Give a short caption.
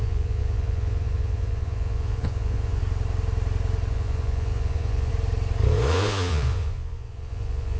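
BMW F800S's 798 cc parallel-twin engine idling steadily.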